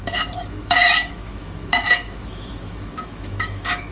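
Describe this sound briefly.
Metal slotted spoon scraping and clinking against a metal pan and a serving bowl as gravy is spooned out: a string of short, ringing clinks.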